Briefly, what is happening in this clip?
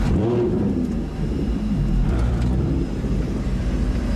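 Lamborghini Gallardo LP570-4 Super Trofeo race car's V10 engine, heard from inside the cabin, running at low revs in slow traffic with the revs rising and falling repeatedly.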